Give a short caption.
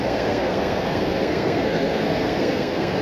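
River rapids rushing: a steady, loud roar of churning white water.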